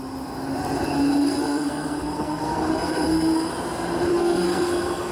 Sound effects > Vehicles
tram rain 04
motor, rain, tram